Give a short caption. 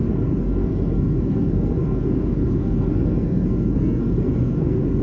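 Jet airliner cabin noise heard from a window seat beside the wing engine: a loud, steady rumble of the turbofan engine and airflow, with faint constant whines above it.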